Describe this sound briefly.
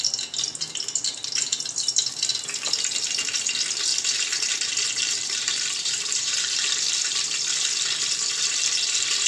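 Oil sizzling as it heats in an aluminium pressure cooker on a gas stove.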